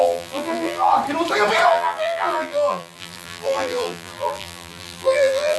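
Rain falling on the water of a swimming pool, a steady hiss, with excited voices over it.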